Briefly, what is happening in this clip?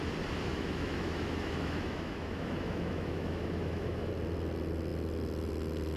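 Clipped-wing Piper Cub's Continental C-90 four-cylinder air-cooled engine and propeller running in flight, mixed with wind rushing over the camera outside on the wing strut.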